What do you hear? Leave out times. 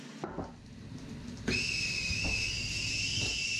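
Stovetop whistling kettle whistling at the boil.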